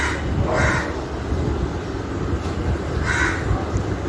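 Three short, harsh bird calls: two in quick succession near the start and a third near the end, over a low steady background hum.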